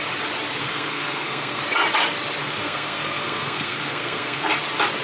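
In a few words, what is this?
power tool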